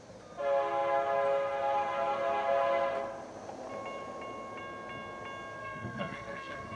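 Freight locomotive's multi-chime air horn sounding one long blast for about three seconds, starting about half a second in. After it, a few steady high tones carry on more quietly, some of them switching on and off.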